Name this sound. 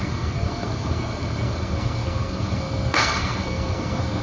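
baseball glove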